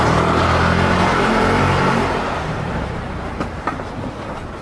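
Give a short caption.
A motor vehicle drives past on the street.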